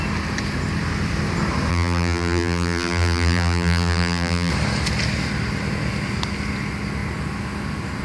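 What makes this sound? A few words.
ambient noise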